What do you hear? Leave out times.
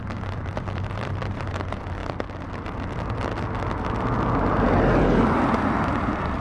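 Heavy lorries and a large motorhome passing one after another on a wet road.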